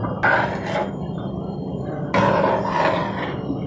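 A spoon stirring thick curry gravy in a metal pot: two faint scraping swishes, one about half a second in and a longer one a little after two seconds.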